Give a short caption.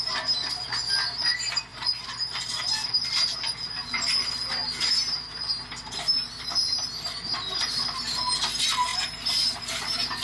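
Crawler bulldozer on the move: its steel tracks clank and rattle continuously with a high, steady squeal over a low engine hum.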